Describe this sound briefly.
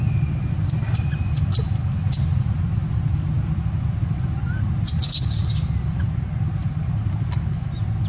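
Outdoor ambience with a steady low hum and scattered short animal calls.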